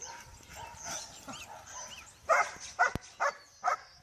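A young dog barking steadily at a helper hidden in a blind, starting a little past halfway through at about two barks a second: the bark-and-hold that marks the find in an IPO blind search. Birds chirp faintly before the barking starts.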